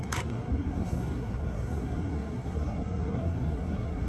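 A steady low outdoor rumble with one short, sharp click about a third of a second in.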